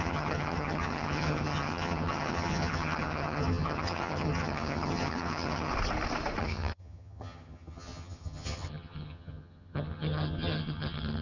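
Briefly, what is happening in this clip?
Mountain bike descending a rough downhill trail at speed: dense wind and tyre noise with frame and wheel rattle.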